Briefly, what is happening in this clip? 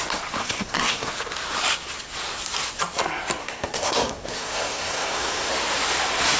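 Cardboard shipping box being opened by hand.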